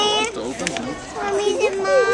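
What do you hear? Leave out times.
Children's voices calling and chattering.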